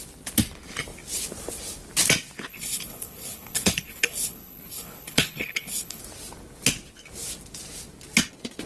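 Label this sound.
digging tool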